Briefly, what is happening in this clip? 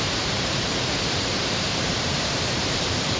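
The Great Falls of the Potomac River: whitewater pouring over rock ledges and through rapids, a loud, steady rush of water that does not change.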